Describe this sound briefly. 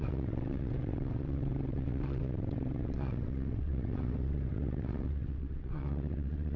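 Honda Africa Twin CRF1100 DCT's parallel-twin engine running steadily at low revs while the bike is ridden off-road, with repeated knocks and clatter from the rough ground.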